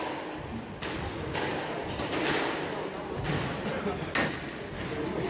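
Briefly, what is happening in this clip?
Squash ball being hit by racquets and smacking off the court walls in a rally.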